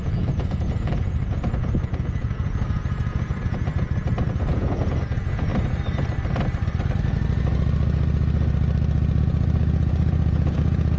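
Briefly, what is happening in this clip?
Kawasaki Vulcan 900's V-twin engine running as the motorcycle cruises at low speed.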